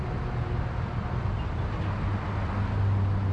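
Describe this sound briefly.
A motor vehicle engine running steadily with a low hum.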